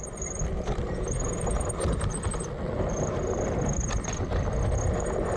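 Fat-tire mountain bike rolling over a dirt and leaf-covered trail: a steady rumble of the knobby tyres and wind buffeting the bar-mounted camera. A thin high-pitched buzz cuts in and out, and there are a few brief knocks from bumps.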